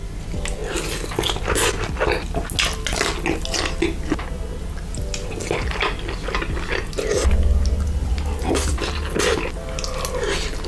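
Close-miked eating sounds of lasagne: wet chewing, slurping and biting, with many short mouth smacks and clicks.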